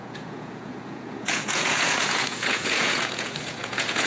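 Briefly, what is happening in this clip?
A CVS bag crinkling and rustling loudly as a cat with its head inside it pushes it around on a wooden floor.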